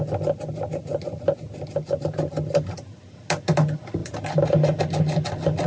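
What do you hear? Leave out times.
Workbench handling noise: scattered light clicks and taps of hand tools and knobs against the amplifier's metal front panel, over a low steady hum.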